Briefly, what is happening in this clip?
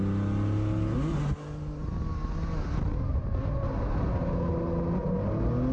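BMW E36 drift car's engine heard from inside the cockpit, revving up and dropping back again and again as the car is slid through the corners.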